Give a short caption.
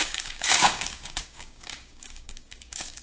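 Trading card pack wrappers being torn open and crinkled in the hands, with cards handled between packs.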